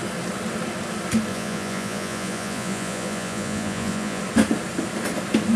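Steady mechanical hum with an even hiss from kitchen cooking noise, broken by a single light click about one and a half seconds in and a few light knocks near the end.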